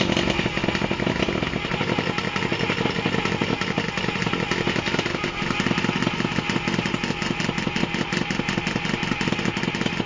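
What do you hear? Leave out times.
Toastmaster electric can opener running as it cuts around a can lid.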